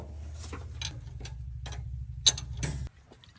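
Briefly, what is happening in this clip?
Scattered clicks and knocks of hand work on a brake master cylinder and its bench-bleed lines.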